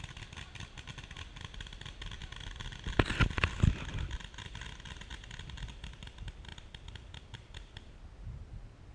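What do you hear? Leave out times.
Many paintball markers firing at once, a fast continuous crackle of pops.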